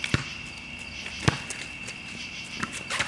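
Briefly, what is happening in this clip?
Basketball bouncing on an outdoor court.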